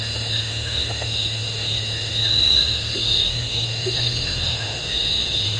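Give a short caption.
Night chorus of insects such as crickets: a steady high-pitched trilling that swells and pulses in phrases, over a low steady hum.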